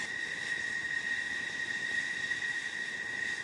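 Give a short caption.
F-16 Fighting Falcon's jet engine running on the ground: a steady high whine over a rushing hiss.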